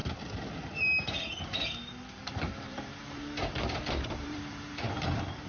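A McNeilus rear loader's hydraulic cart tipper lifting and dumping a plastic trash cart into the hopper and lowering it, with clanks and knocks of the cart against the tipper over the garbage truck's running engine. A steady drone from the hydraulics starts about one and a half seconds in and holds through the lift.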